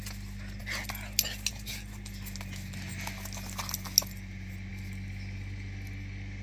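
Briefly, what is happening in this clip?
Two dogs play-fighting.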